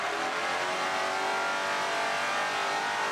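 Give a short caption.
Car engine pulling hard at full throttle while the driven wheel spins.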